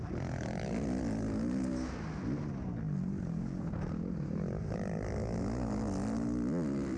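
Motocross race bike's engine heard from the rider's helmet camera, its pitch rising and falling again and again as the throttle is opened and shut through turns and jumps.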